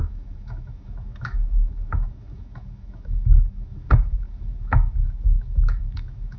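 Silicone spatula stirring thick hot-process soap paste in a pot: irregular clacks and scrapes as it knocks against the pot's sides, with wet squishing of the paste and a low rumble underneath. The soap is partway through its cook, starting to turn translucent.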